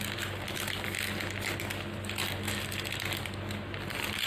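Plastic piping bag of cake batter crinkling and rustling as it is handled, in irregular bursts that grow louder near the end, over a faint steady low hum.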